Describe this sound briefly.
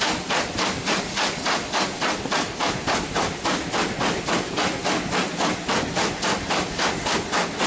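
Steam locomotive hauling its train at a steady pace.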